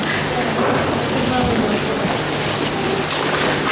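A quiet hall with a few soft footsteps and knocks on tatami mats as a person rises from kneeling and walks, the loudest just before the end, over faint voices.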